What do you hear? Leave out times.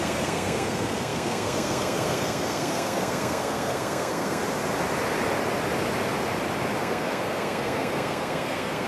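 Ocean surf breaking on a sandy beach: a steady wash of noise that swells slightly as waves come in.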